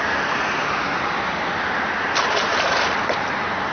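A largemouth bass released back into the lake, splashing briefly with a few quick slaps a little past halfway and one more small slap soon after, over a steady rushing background of wind and water.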